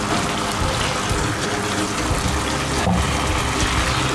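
Chicken, vegetables and wood ear mushrooms sizzling steadily in a frying pan as they are stirred, with a short thump about three seconds in.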